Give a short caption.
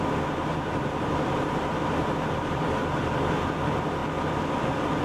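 Steady drone of a harbour tug's diesel engines, heard from on board.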